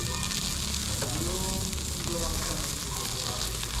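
Skewered chicken butt pieces sizzling on a grill, a steady sizzle.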